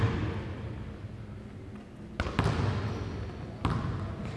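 Basketball bouncing on a hardwood gym floor: a bounce at the start, two quick bounces about two and a half seconds in, and another near the end, each ringing on in the hall's echo.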